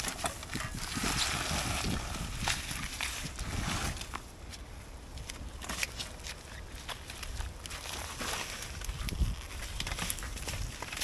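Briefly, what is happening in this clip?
Footsteps and a loaded pushcart rolling down a dirt track, with irregular knocks and scuffs and a low rumble throughout.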